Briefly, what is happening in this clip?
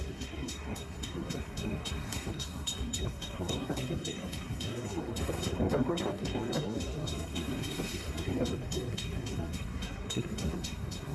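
Freight cars, covered hoppers and tank cars, rolling past close by, their wheels rumbling and clattering steadily over the rails. Over it, a RACO mechanical crossing bell rings with even, rapid strokes.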